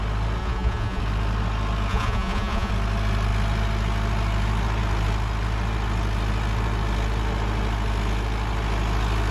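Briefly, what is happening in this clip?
Sonalika 750 DI tractor's 50-horsepower diesel engine running steadily under load as it pulls a tine cultivator through damp soil, growing louder as the tractor comes near and passes.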